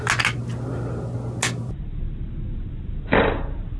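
Metallic clicks from a striker-fired pistol being worked during dry fire: three quick clicks near the start as the slide is handled, another single click about one and a half seconds in, then the loudest, a sharp snap with a brief ring about three seconds in as the trigger breaks on a chamber holding a laser training cartridge.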